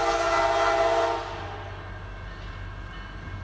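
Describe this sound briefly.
Diesel locomotive's multi-chime air horn sounding a series of blasts, several steady tones at once, over the low rumble of the approaching train. The last four blasts go long, long, short, long.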